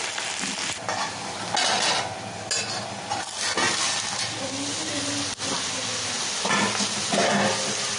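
Raw banana slices sizzling in oil in a non-stick pan, with several short scrapes and clatters of a metal spoon and a steel plate being set over the pan as a lid.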